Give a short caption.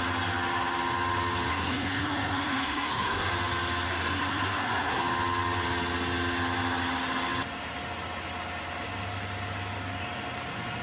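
CNC milling machine spindle running and an end mill cutting a pocket in an aluminium plate: a steady machining whine that changes abruptly a few times.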